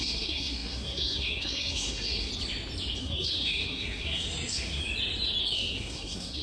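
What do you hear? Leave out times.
Dense chorus of many small songbirds chirping and trilling at once, high-pitched and overlapping, with no pauses, over a faint steady low rumble.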